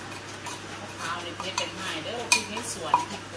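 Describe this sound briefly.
Wooden pestle pounding in a terracotta mortar.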